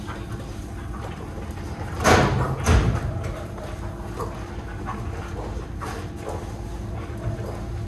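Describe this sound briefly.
A doodle dog moving about on a hard floor while being played with.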